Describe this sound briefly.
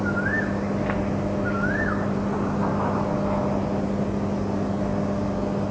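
Steady low hum of heavy electric plant machinery.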